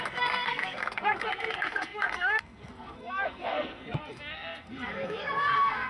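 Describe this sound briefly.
Several voices shouting and calling out across an outdoor football pitch, many of them overlapping.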